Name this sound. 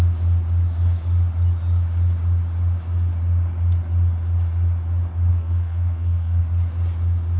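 engine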